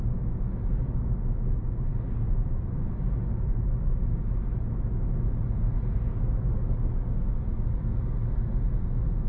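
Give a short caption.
Car driving along a suburban road, heard from inside the cabin: a steady low rumble of road and tyre noise.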